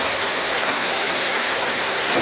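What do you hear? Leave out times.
Shallow river water flowing past, a steady even rushing.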